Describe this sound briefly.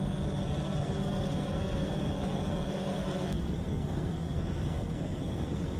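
Steady buzz of a multirotor drone's electric motors and propellers, its tone changing abruptly a few times.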